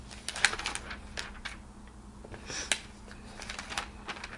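Magazine pages being handled and turned: crisp paper rustles and crinkles in short clusters, sharpest about half a second in and just before three seconds in.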